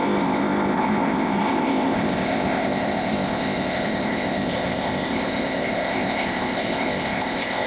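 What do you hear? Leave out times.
Steady, loud engine noise and rushing air inside the cabin of a small high-wing plane in flight.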